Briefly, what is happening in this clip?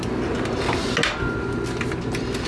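Steady low machine hum.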